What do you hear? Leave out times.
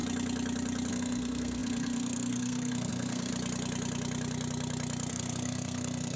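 Freshly rebuilt 1968 Detroit Diesel 3-53T, a three-cylinder turbocharged two-stroke diesel, running steadily on its first run after a total overhaul.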